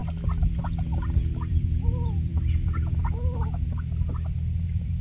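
Poultry calling: many short soft clucks and chatter, with two longer rising-and-falling calls about two and three and a half seconds in. A steady low hum runs underneath.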